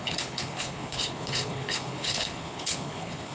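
Small plastic clicks and scrapes from a fitting on the back of a phone clamp being twisted by hand: an irregular string of sharp ticks over the first three seconds, the loudest near the end of them.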